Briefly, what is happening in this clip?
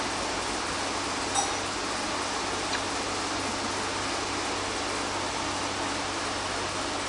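A steady background hiss, with a few brief, light metallic clinks that ring for a moment.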